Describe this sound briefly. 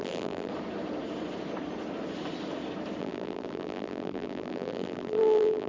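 Interior of a Jelcz PR110 CNG city bus on the move: a steady drone of its gas engine and road noise.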